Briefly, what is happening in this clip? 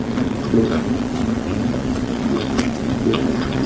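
A person chewing a bite of breaded chicken fry with her mouth closed: scattered small crunches and wet mouth clicks at irregular intervals.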